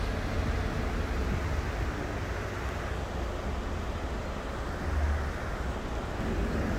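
Steady rushing of the fast-flowing, flooded Moselle around stone bridge piers, under a constant low rumble.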